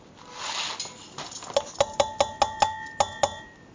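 Dry round sushi rice poured into a steel measuring cup with a short hiss. Then about ten quick ringing metallic clinks, roughly five a second, as the steel cup and the stainless steel pot knock together.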